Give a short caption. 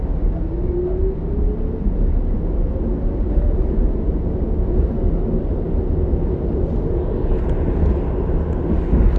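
R62A subway car heard from inside while under way.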